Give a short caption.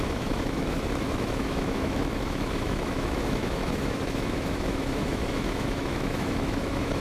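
KTM Duke 250's single-cylinder engine running at a steady highway cruise, under heavy wind rush on the microphone. The engine's faint tone holds nearly level, shifting only slightly in pitch.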